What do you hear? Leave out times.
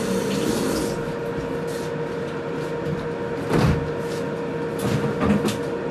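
Kitchen sounds over a steady appliance hum.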